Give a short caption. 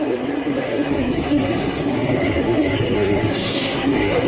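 Container wagons of a long freight train rolling steadily past, with a continuous rumble of wheels on rail and steady squealing tones from the wheels.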